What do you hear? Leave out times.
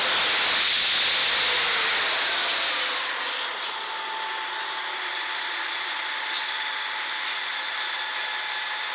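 Drilling rig floor machinery running loud and steady: the rig's engines and hoisting equipment.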